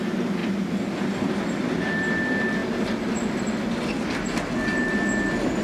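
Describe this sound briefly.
Rhaetian Railway electric train in a station giving a steady low hum and rumble.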